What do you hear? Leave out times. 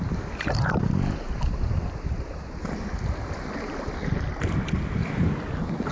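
Seawater sloshing and splashing around a GoPro camera held at the waterline by a swimming snorkeler, with a low rumble throughout.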